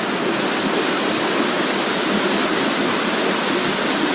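Shallow mountain stream running over rocks: a steady rush of water with no change in level.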